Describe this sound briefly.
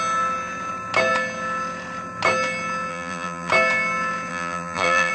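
Seiko transistor wall clock's chime: small hammers, run by a little motor, striking two metal chime rods of different lengths, which gives the rods a slightly off tone to each other.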